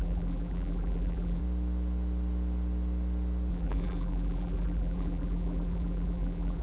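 Steady low electrical hum, like mains hum picked up in the recording. A faint soft rustle comes about four seconds in, and a tiny click follows a second later.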